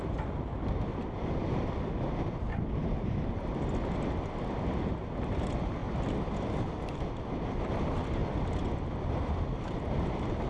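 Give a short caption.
Wind buffeting a helmet-mounted action camera's microphone as a mountain bike descends a dirt trail at speed, mixed with tyre rumble on the dirt. A few faint clicks and rattles from the bike come through.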